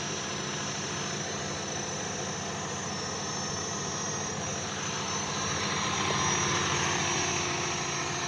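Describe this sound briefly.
Irrigation water pump running steadily, with the spray hiss of mist sprinkler heads watering the orchard.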